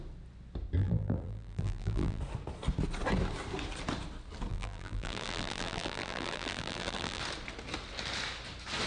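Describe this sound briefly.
A cardboard shipping box being opened by hand: a series of knocks and scrapes on the taped cardboard.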